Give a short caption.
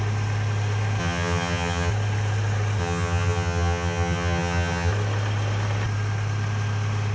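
Heavy diesel engine of earth-moving machinery running steadily: a loud, deep, even drone that does not change in pace.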